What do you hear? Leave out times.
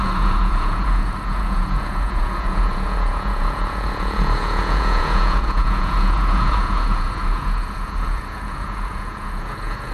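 Motorcycle ride heard from a camera on the bike: the engine runs under steady wind rumble on the microphone, swelling a few times as the bike picks up speed.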